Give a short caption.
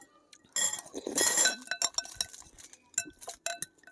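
Metal forks and spoons clinking and scraping against glass bowls of noodle soup during fast eating, with many sharp clicks.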